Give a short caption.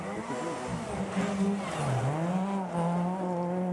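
Rally car driven hard past at close range.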